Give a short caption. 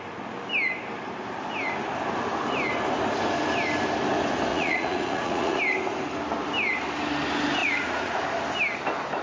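Kagoshima City tram car running past on street track.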